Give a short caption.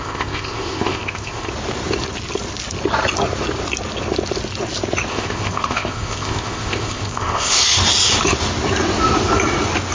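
Close-up chewing of a mouthful of rice and vegetables eaten by hand, with wet mouth and lip clicks throughout.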